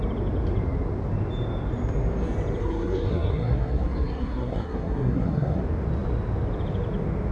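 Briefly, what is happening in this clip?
A steady low rumble of background noise with small songbirds chirping and calling over it.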